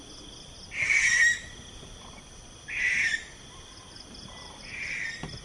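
Barn owl giving three harsh, hissing screeches about two seconds apart, each lasting about half a second, the last one fainter. Insects trill steadily in the background.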